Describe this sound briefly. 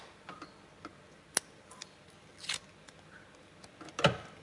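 Scattered small clicks, knocks and short rustles of things being handled and moved about on a desk.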